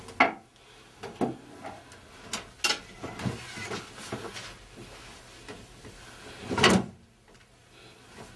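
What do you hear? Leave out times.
A drawer being opened and rummaged: scattered knocks, clicks and rattles.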